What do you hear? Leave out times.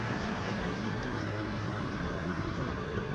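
2000 Ski-Doo Summit 800's two-stroke twin engine running under way.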